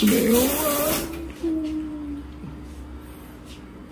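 Crackling of the crispy, blistered skin of a freshly roasted lechon pork belly, a dense dry crackle for about the first second that fades as it goes on.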